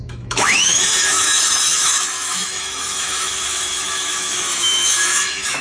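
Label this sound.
circular saw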